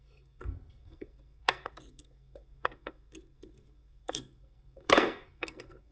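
Small clicks and ticks of hands putting the bobbin into a Janome HD 3000 sewing machine and working the thread at the needle plate, with a brief louder rustle about five seconds in.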